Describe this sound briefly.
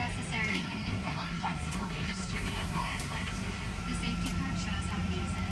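Airliner cabin noise on the ground.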